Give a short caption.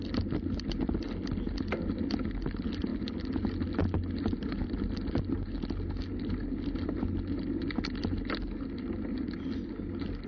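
Bicycle rolling along a rough dirt trail: a steady low rumble of tyres on the ground, broken by frequent sharp rattles and knocks as it goes over bumps.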